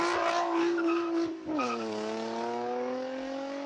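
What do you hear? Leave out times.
Infiniti G35 coupe's 3.5-litre V6 revved hard through a burnout, with tyre squeal.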